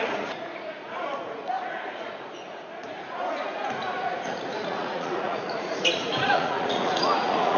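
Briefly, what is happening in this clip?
Basketball bouncing on a hardwood gym floor during live play, with the voices of a crowd echoing in a large hall.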